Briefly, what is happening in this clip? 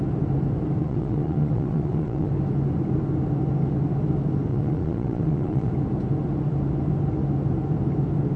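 Cabin noise inside a commercial passenger airliner in flight: a steady drone of engines and airflow with a low, unchanging hum.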